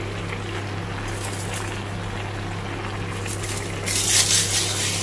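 Zucchini and bulgur stew simmering softly in a pan, under a steady low hum. About four seconds in, a dry rustling crackle comes in as dried basil is crushed between the fingers over the pan.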